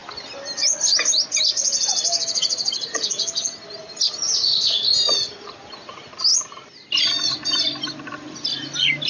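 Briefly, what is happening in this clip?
Baya weavers chattering at their nest colony.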